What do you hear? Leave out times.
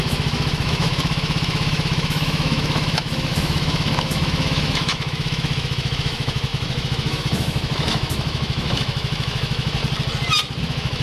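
Honda Dylan 125 scooter's single-cylinder four-stroke petrol engine idling steadily, with a few light clicks and knocks as the scooter is handled.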